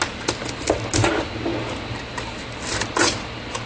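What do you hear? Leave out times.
Clear plastic shrink wrap being torn and peeled off a metal pencil tin.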